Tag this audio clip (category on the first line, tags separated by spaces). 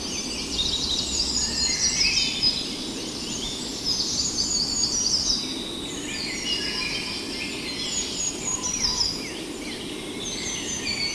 Soundscapes > Nature
data-to-sound natural-soundscape weather-data sound-installation raspberry-pi soundscape phenological-recording modified-soundscape field-recording Dendrophone alice-holt-forest nature artistic-intervention